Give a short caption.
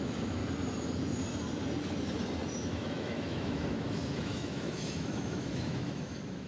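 Double-stack intermodal freight train's stack cars rolling past.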